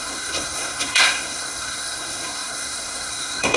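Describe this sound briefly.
A non-stick frying pan of rajma dal simmering with a faint steady hiss.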